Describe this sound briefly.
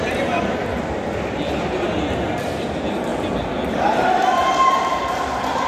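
Indistinct chatter of many voices echoing in a large indoor sports hall, with occasional light clicks of table tennis balls.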